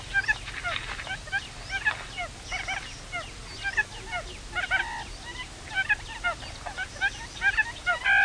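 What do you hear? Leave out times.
Quail call played through a speaker as a lure.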